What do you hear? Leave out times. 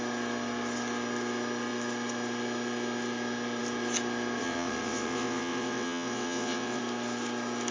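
Steady electrical mains hum, with a few faint clicks of scissors snipping loose threads.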